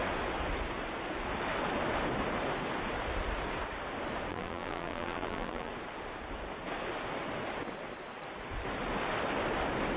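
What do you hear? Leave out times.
Recording of ocean surf.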